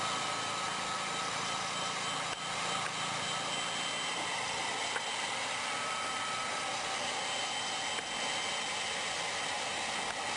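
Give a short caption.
Electric heat gun running steadily: an even rush of blown air with a steady whine from its fan motor, held on a strip of PVC pipe to soften the plastic for bending.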